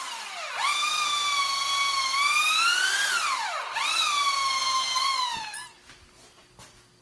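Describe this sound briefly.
Cordless drill driving a long auger bit through a thick wooden beam.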